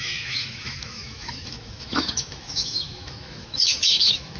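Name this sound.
monkey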